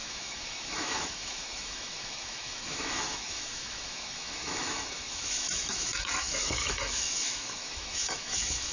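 Pencil lines drawn on paper along a plastic set square, soft scratchy strokes about every two seconds. Around five and a half seconds in, a few sharp clicks and knocks as the plastic set square is moved and set down on the page, with two more light knocks near the end.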